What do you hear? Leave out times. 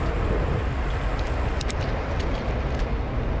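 Steady wind rumble on a bicycle-mounted action camera's microphone while riding, mixed with road traffic noise.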